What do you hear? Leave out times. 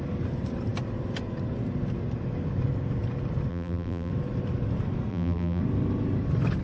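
Steady low rumble of a car driving slowly along a dirt road, heard from inside the cabin, with scattered small clicks and rattles from the rough surface.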